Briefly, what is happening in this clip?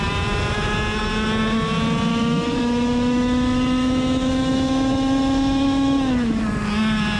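IAME KA100 100cc two-stroke kart engine heard from on board under full throttle, its pitch climbing steadily down a long straight.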